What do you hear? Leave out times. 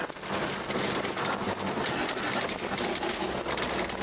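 Car engine heard from inside the cabin, its pitch rising and falling with the throttle, over the rush of tyres on packed snow and ice.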